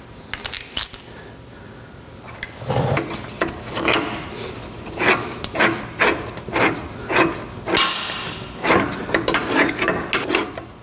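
A few small metallic clinks as bolts are taken from a box, then a run of scrapes, rubs and clicks as a steel clamp block and its bolts are fitted up under a lathe saddle, with one sharp metal click partway through.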